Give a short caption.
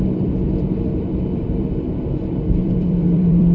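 Boeing 737-800's CFM56-7B engines at taxi idle, heard from inside the cabin as a steady drone.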